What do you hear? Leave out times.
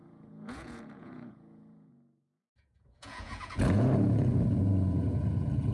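Stroked 6.5-litre Hemi V8 with a loud custom exhaust, revved repeatedly with the pitch rising and falling. After a short break it runs loud and steady.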